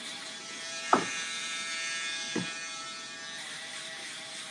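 Electric shaver with an all-metal housing running with a steady buzz as it shaves down to skin at the bottom of a fade. Two brief knocks come about one and two and a half seconds in.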